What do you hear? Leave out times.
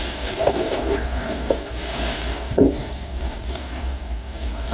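Two short knocks.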